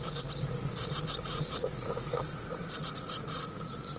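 Blue tit chicks in a nest box giving thin, high-pitched chirping calls in three quick bursts of rapid notes, with a light knock about two seconds in.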